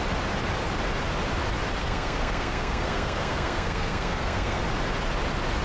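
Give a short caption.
Steady, unchanging white noise: a constant even hiss, fuller in the low and middle range than in the treble, with no breaks or events.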